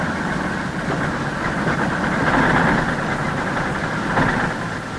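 Potato harvester machinery running steadily with an engine rumble and mechanical clatter. It grows louder for a moment about halfway through and again a little later.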